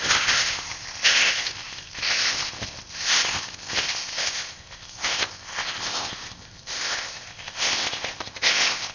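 Footsteps crunching through dry leaf litter and undergrowth at a steady walking pace, roughly one step every three-quarters of a second.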